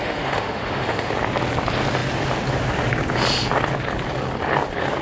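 Riding noise from a fat bike: wind buffeting the microphone over the rumble of wide tyres rolling on wet, icy pavement and crusted snow, with a steady low hum. A brief high squeak about three and a half seconds in.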